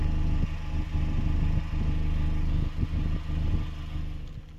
Sound effects > Other mechanisms, engines, machines
clip auto (5)
Toyota, Auto, Avensis